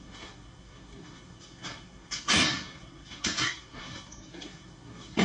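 Kitchen clatter of a plate being fetched from a cupboard: a series of knocks and clacks, with one loud bang about halfway through and another loud knock near the end.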